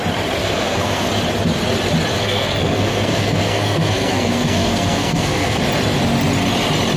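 Diesel coach engines idling, a steady low rumble with a hum.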